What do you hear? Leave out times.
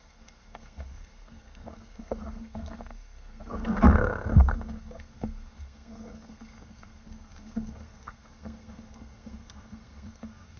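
Muffled underwater sound picked up through an action camera's waterproof housing: water movement over a steady low hum, with several loud knocks and thumps.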